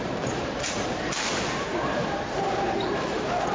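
Crowd chatter in a large hall, with a couple of sharp thuds about a second in from a drill rifle being caught and handled during a solo exhibition routine.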